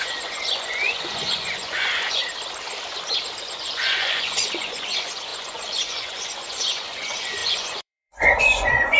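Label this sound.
birds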